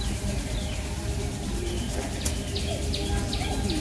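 Birds chirping: a series of short, quickly falling high chirps, thickest in the second half, over a steady low background rumble.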